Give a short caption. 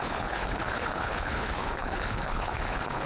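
Steady rain falling, an even patter with scattered sharper ticks of single drops.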